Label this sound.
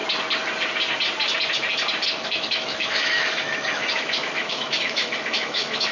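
myna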